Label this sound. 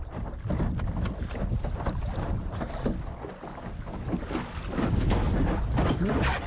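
wind and water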